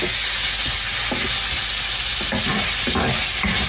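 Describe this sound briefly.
Sliced pork sizzling in hot oil in a frying pan while it is stir-fried with a wooden spatula and a wooden fork.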